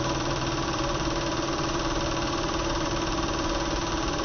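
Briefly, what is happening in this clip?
Steady mechanical whirr and hum of a home-movie film projector running.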